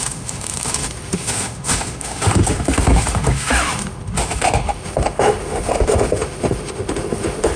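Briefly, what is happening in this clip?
Plastic model kit sprues clicking and a clear plastic bag crinkling as they are handled.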